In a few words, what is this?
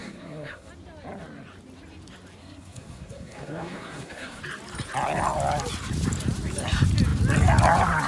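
dog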